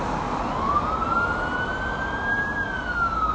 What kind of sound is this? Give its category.
Sound effects > Vehicles